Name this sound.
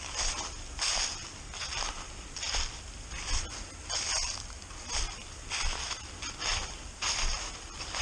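footsteps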